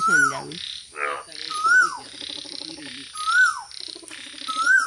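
Frogs calling: a loud short call that rises and then falls, repeated about every second and a half, over lower pulsed croaking.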